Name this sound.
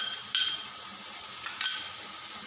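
spoon and pot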